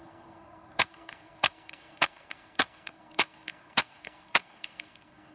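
Suppressed semi-automatic pistol fired seven times in steady succession, a little over half a second apart, each shot followed by a fainter click.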